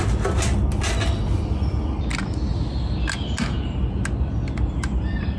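Wood pellets rustling under a hand as paper fire starters are tucked in, then a run of separate sharp clicks from a long-reach butane lighter being triggered, the loudest about three seconds in.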